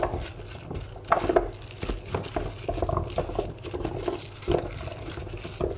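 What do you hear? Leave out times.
Raw butternut squash cubes being turned and rubbed by a gloved hand in a metal roasting tray: pieces knocking and scraping against each other and the tray in irregular soft clatters, over a low steady hum.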